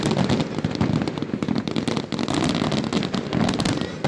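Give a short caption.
Aerial firework shells bursting in a rapid, continuous run of sharp bangs, one after another with no pause.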